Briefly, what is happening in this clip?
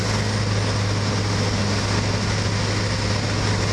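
Asphalt milling machine at work: a steady, heavy diesel drone with a low hum, under the even grinding of the cutting drum chewing up the road surface.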